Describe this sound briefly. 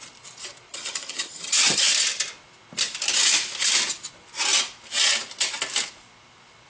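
Flat pieces of sheet metal being handled and set down on a workbench.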